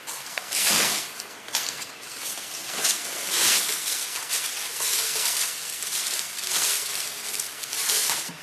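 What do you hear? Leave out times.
A cardboard shipping box being opened and unpacked: irregular bursts of rustling and crinkling from cardboard flaps and packing paper.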